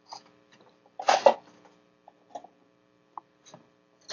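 Serving utensils knocking and clinking against small stainless-steel bowls while a dessert is dished up: a few short, scattered clicks, the loudest about one and a half seconds in and another near the end, over a faint steady hum.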